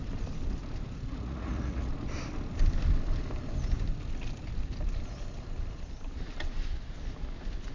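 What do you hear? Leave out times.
A mountain bike rolling fast down a dry dirt trail: a continuous low rumble of wind on the microphone and tyres on dirt, rising and falling with speed, with scattered sharp knocks and rattles from the bike over bumps.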